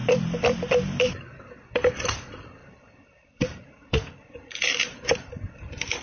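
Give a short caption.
Machete chopping and splitting green bamboo: a long run of sharp, irregular cracks and knocks, with the tearing of the fibres as strips split away.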